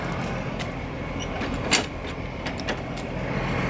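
Semi truck's diesel engine idling, a steady low hum, with a sharp click about halfway through.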